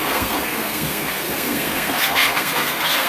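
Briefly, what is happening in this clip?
Hose-type pet blow dryer with a lower-flow nozzle blowing air over a wet dog's coat: a loud, steady rushing hiss that swells now and then.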